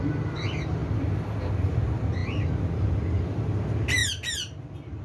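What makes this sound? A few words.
cockatiel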